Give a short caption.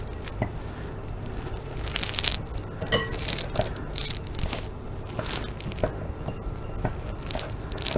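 Handfuls of shredded boiled chicken dropped into a frying pan of thick sauce and stirred with a wooden spoon: soft rustling and squelching, with light scrapes and small clicks of the spoon against the pan.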